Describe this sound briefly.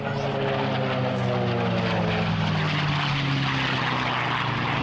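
P-51 Mustang's Merlin V-12 engine at high power on a fast pass.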